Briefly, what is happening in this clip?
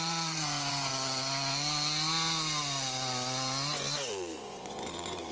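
A New West two-stroke chainsaw cutting through a sonokeling (Indian rosewood) branch, its engine under load with a wavering pitch.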